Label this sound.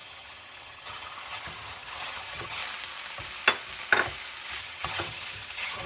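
frying food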